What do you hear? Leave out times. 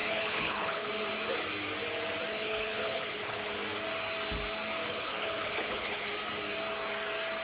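Stick vacuum with a powered brush head running steadily over carpet, with a thin high whine held over the motor noise.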